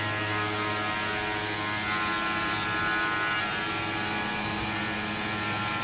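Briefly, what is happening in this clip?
Automatic three-blade tile cutting machine running, its electric motors driving water-cooled saw blades: a steady whine made of many steady tones over a hiss.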